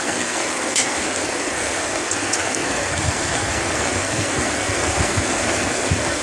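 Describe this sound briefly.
Steady, even hiss with no speech.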